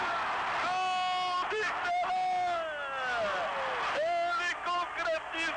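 A television commentator's goal scream: several long, high, drawn-out shouts that fall in pitch, over a cheering stadium crowd.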